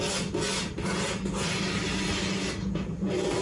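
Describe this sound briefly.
Chalk rubbing and scraping along a chalkboard in long strokes, retracing a drawn outline to thicken it.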